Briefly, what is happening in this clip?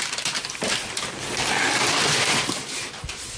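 Crumpled brown kraft packing paper rustling and crinkling in irregular bursts as it is pulled out of a cardboard shipping box.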